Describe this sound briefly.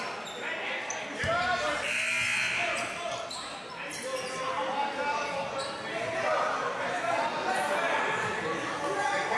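Echoing gym sound of a basketball game: voices of players and spectators talking and calling out, with a basketball bouncing on the hardwood floor.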